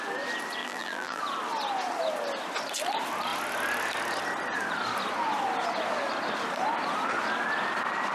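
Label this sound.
siren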